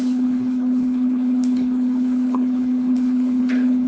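A steady hum held at one pitch, unchanging throughout, with a few faint ticks.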